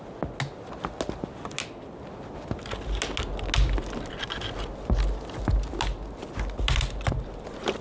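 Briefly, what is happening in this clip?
Small dead twigs and branches being snapped for firewood.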